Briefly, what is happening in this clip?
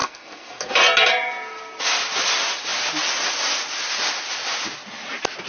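Metal pot lids being picked up and stacked: a few light knocks.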